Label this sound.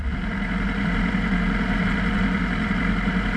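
motorcycle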